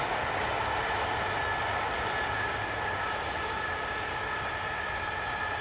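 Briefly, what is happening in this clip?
Freightliner Class 66 diesel locomotive, its two-stroke EMD V12 working under power, hauling a train of freight wagons past.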